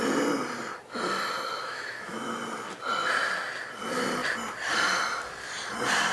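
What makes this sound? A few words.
breathing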